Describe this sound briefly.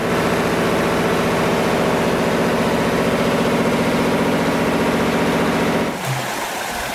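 A coffee pulping machine at a wet mill running with a steady mechanical drone.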